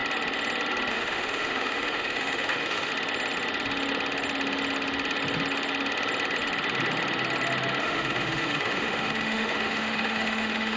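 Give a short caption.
Film projector running: a steady mechanical whirr with a fine clatter, unbroken throughout.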